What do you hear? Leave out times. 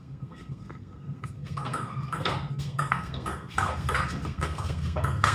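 Table tennis rally.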